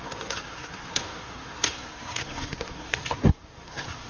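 Footsteps wading in shallow pond water over a sawdust bottom: scattered sharp clicks and knocks, and one heavier low thud near the end.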